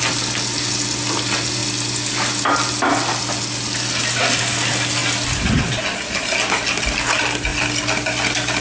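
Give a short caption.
Red onions and butter sizzling in a frying pan on an electric stove, stirred with a spatula with a few knocks on the pan.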